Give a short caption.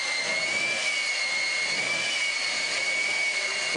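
Jet engine of a jet-powered drag truck running with a steady high whine over a roar.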